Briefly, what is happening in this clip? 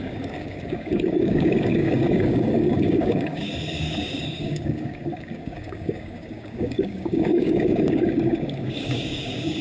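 Scuba diver breathing through a regulator, heard through a camera's underwater housing.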